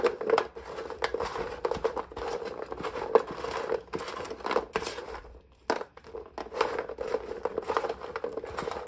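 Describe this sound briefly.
Hard, dry bagel cubes being stirred and tossed by hand on an oiled stainless-steel baking pan, an irregular crunchy rustling and scraping with small clicks.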